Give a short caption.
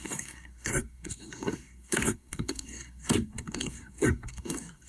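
Slime being played with by hand.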